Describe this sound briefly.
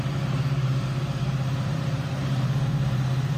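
EMD WDG-4 diesel locomotives, with their 16-cylinder two-stroke engines, throbbing steadily as a loaded freight train approaches.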